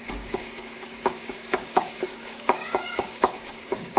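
Wooden spoon mashing and stirring cooked saag (greens) in a steel pressure-cooker pot, knocking irregularly against the pot about three times a second, over a faint sizzle of the oil.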